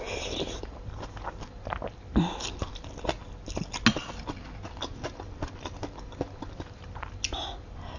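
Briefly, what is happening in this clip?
Eating sounds: chewing and slurping noodles and broth from a bowl of spicy bakso meatball soup, with sharp clinks of a metal spoon and fork against the bowl.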